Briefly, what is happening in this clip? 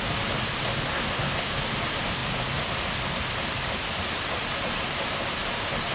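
Heavy thunderstorm rain falling steadily with an even hiss.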